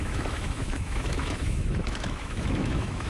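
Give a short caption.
Mountain bike ridden fast down a dirt woodland trail: a continuous rumble of tyres and rushing air, broken by rattles and clicks from the bike.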